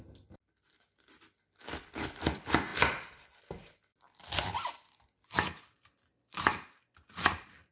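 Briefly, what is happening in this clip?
Kitchen handling sounds: rustling.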